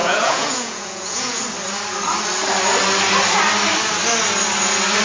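Small folding quadcopter drone hovering close by, its propellers giving a steady buzz.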